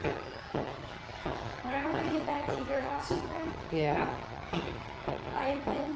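Footsteps on wooden stairs, sharp knocks roughly every half second or so, under indistinct voices talking that grow loudest about four seconds in.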